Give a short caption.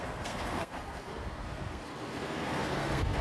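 Street traffic: cars driving along a city avenue, a steady noisy wash.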